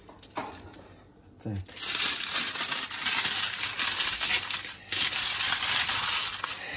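Aluminium kitchen foil crinkling and crackling as it is folded up by hand into a boat around a fish, starting about one and a half seconds in after a quieter opening with a couple of light taps.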